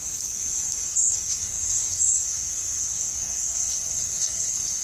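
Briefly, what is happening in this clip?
Dry-forest ambience: a steady high-pitched insect drone.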